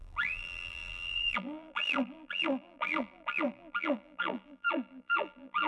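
Elk bugle call blown through a tube, imitating a bull elk's bugle: a quick rise into one long high whistle that cuts off sharply, then about ten chuckles, roughly two a second.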